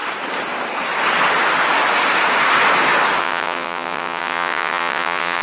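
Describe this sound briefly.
Sea surf and wind.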